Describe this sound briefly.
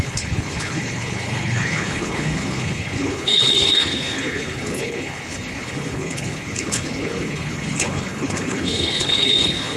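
Racing homer pigeons cooing steadily in the loft, with sharp metal clicks and rattles from the latches of the wire-mesh loft doors being handled. A few short high chirps come through now and then.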